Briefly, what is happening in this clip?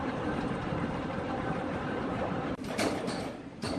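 Sawmill machinery running with a steady, dense rumble.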